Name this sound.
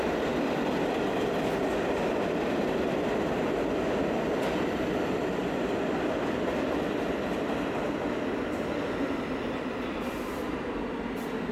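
subway train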